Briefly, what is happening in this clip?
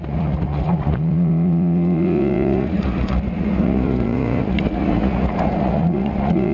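Roadster's engine revving hard under load through an autocross run, heard from inside the open cockpit, its pitch climbing and dropping again and again with each burst of throttle and lift for the cones. A brief high beep sounds late in the run.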